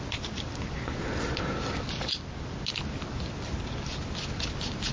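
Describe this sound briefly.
Scattered small clicks and taps of a plastic servo horn being fitted onto a Savox servo and its small screw turned in with a screwdriver.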